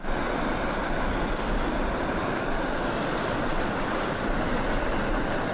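Handheld gas torch burning with a steady hissing roar, singeing the fur off a squirrel.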